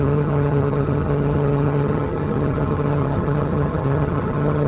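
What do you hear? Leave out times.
Diamond DA40 single-engine light aircraft's engine and propeller droning steadily in flight, heard from inside the cockpit.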